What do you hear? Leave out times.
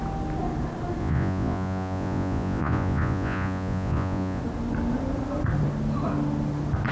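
Volleyball being struck back and forth in a beach volleyball rally.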